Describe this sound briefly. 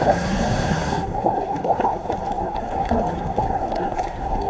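A scuba diver breathing underwater through a regulator.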